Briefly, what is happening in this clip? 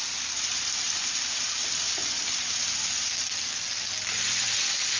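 Smash burger patties of ground beef sizzling on a hot griddle pan as they are pressed flat with a spatula.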